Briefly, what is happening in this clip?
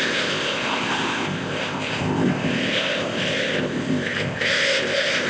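Several demolition-derby mini trucks and SUVs with their engines revving up and down over one another, with a few sharp metal crashes as the vehicles ram each other.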